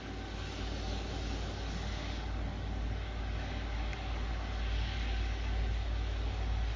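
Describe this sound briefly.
Boeing 777-300 airliner taxiing past at close range.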